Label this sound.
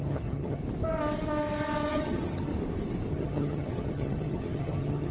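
train horn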